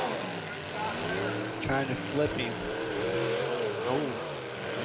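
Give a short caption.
Demolition derby car engines revving up and down hard, the pitch rising and falling again and again as the cars accelerate and back off.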